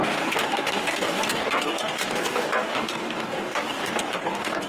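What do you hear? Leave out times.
Steady road and wind noise inside a moving vehicle.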